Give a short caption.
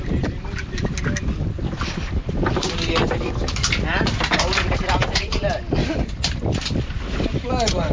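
Wind rumbling steadily on the microphone aboard a small boat at sea, with scattered clicks and short bits of voices.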